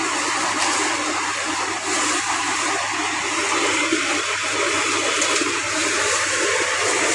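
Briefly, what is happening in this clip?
A steady rushing noise with a faint low hum underneath.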